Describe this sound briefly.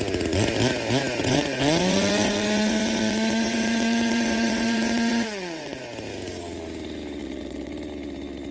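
Papillon 25 cc two-stroke top-handle pruning chainsaw running, blipped several times in quick succession.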